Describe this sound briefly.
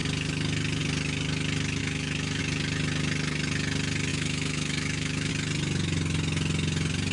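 Engine of a motorized outrigger boat running at a steady, even speed, with a rush of water along the hull and outrigger float.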